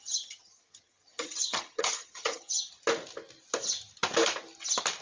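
Rubber-insulated welding cables being pulled out of a hard plastic carry case: an irregular string of rustles, squeaky scrapes and light knocks, with a short lull about half a second in.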